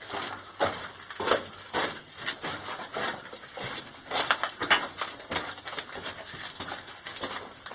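Footsteps on loose rock and gravel along old mine rail tracks, about one to two uneven steps a second, inside a narrow rock tunnel.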